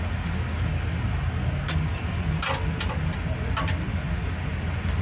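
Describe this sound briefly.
Scattered light metal clicks and clinks of a wrench and steel feeler gauge against a small engine's valve rocker arms as the intake valve lash is adjusted, a handful of them spread out over a steady low hum.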